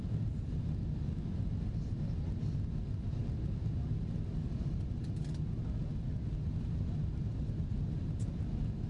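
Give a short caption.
Steady low rumble of cabin noise inside a Boeing 777-300ER airliner in flight: engine and airflow noise heard from a seat over the wing.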